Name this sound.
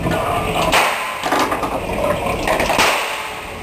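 toilet flush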